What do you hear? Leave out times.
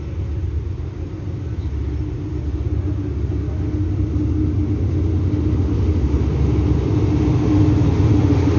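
A GE diesel-electric locomotive (GEA class) hauling a passenger train comes into the station.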